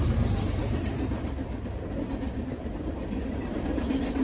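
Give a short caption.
Freight train cars rolling past: double-stack container cars, boxcars and covered hoppers, their steel wheels rumbling and clacking over the rail joints.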